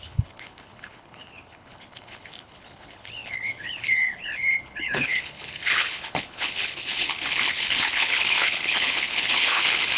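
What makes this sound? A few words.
aluminium foil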